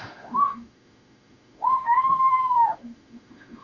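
A cat meowing once: a single call about a second long that rises and then falls, midway through, over a faint steady hum.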